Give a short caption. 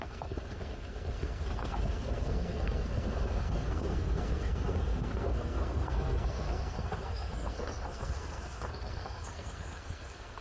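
A Chevrolet SUV towing a trailer drives past through deep puddles on a wet gravel road, its engine running and tyres splashing water.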